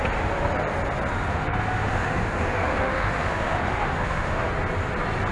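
Escalator running while being ridden: a steady mechanical rumble from the moving steps and drive, even in level throughout.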